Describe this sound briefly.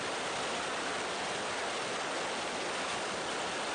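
Shallow stream rushing over rocks.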